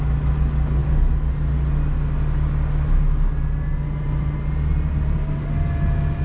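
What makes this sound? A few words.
vehicle engine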